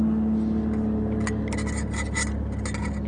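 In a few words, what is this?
cutlery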